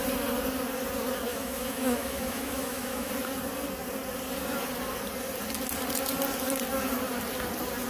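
Honey bees buzzing over an open hive, a steady hum, with a couple of light clicks about six and seven seconds in.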